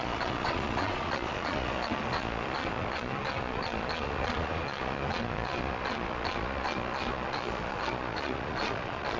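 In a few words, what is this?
semi truck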